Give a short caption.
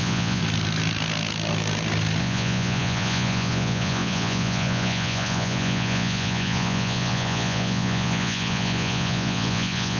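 Helicopter running on the ground with its main rotor turning: a loud, steady engine and rotor drone that holds even throughout.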